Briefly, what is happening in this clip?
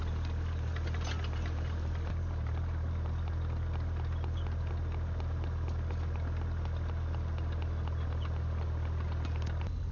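JCB mini excavator's diesel engine running steadily while the arm works, with scattered clanks and scrapes from the bucket in soil, gravel and brush.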